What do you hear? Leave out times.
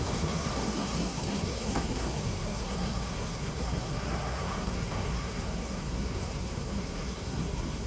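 1994 BMW 3 Series (E36) inline-six engine idling steadily, real quiet.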